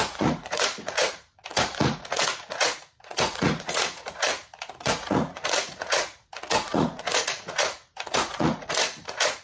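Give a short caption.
A Nerf Elite 2.0 Shockwave pump-action dart blaster is pumped and fired over and over, loaded with Elite darts.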